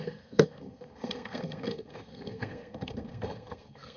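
Handling noise of wires being pushed back into a wall opening: a sharp click about half a second in, then soft rustling and small clicks.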